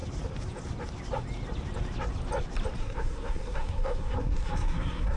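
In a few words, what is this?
dog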